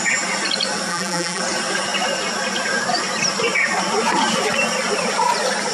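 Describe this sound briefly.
Steady, high-pitched insect drone with scattered short bird chirps.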